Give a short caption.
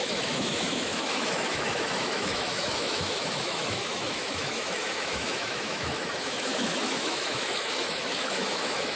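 Small Baltic Sea waves lapping and washing over sandy shallows at the shoreline.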